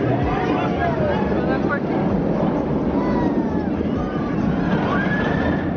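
Inverted roller coaster train running along its steel track, a steady low rumble, with riders' drawn-out screams and crowd chatter over it.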